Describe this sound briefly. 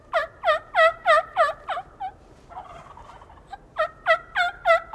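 Merriam's wild turkey yelping.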